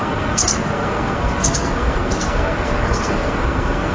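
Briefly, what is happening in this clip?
Steady distant roar of an Airbus A380-841's four Rolls-Royce Trent 900 turbofans as it climbs away after takeoff.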